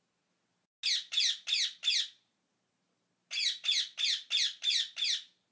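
Rose-ringed parakeet calls, each a short screech falling in pitch, in two quick runs: four calls about half a second in, then six more in the second half.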